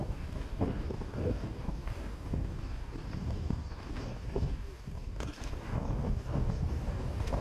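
Rocky Mountain 790 MSL mountain bike running fast down a dirt trail: wind buffeting the chest-mounted action camera's microphone, with tyre noise and frequent short knocks and rattles as the bike goes over bumps.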